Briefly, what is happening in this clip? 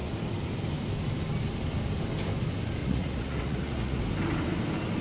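Engines running with a steady low rumble aboard a roll-on/roll-off car ferry that has docked, before the vehicles start driving off.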